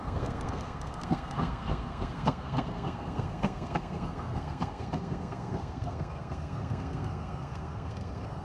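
Light-rail tram passing close by, its steel wheels rumbling on the track with a run of sharp clicks over the rail joints, strongest in the first half.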